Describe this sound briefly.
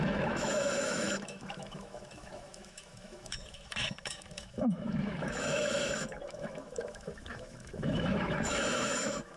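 Scuba diver breathing through a regulator underwater.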